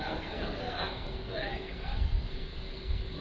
風櫃里, Penghu County - Small village
In the temple, Small village, Construction, wind